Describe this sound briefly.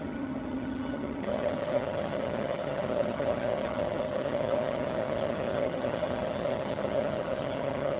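Steady mechanical drone of a cruise ship's machinery heard from its deck.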